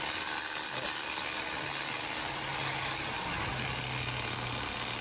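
Electric fillet knife running steadily as its buzzing reciprocating blades cut the skin off a bluegill fillet.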